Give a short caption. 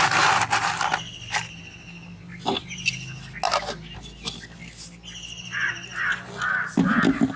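Electric mixer-grinder dry-grinding biscuits to powder in its steel jar.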